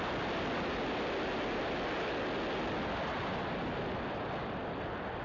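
Loud, even rush of air and the electric motor of a HobbyKing Bixler RC plane in flight, heard from a wing-mounted camera. A sharp crack comes near the end.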